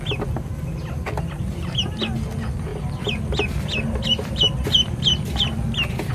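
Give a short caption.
Ducklings peeping.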